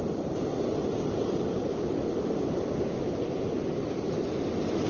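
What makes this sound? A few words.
ocean surf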